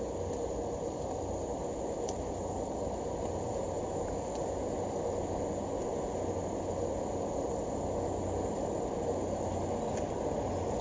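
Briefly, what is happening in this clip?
A steady, high insect trill over a low, even noise that slowly grows louder: the JNR Class DE10 diesel-hydraulic locomotive and its coaches drawing nearer from a distance.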